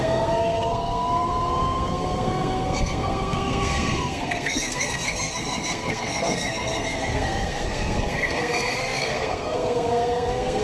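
Indoor rental go-kart at speed heard from the driver's seat: its motor whine rises and falls with speed, and the tyres squeal and scrub through the corners twice, about three and eight seconds in, as the understeering kart pushes.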